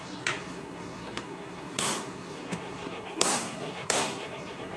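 Steel drill bits and small tools handled in the moulded plastic tray of a tool-kit hard case: a series of separate light clicks and scrapes as the bits are slotted back in, with a brief rapid rattle about three seconds in.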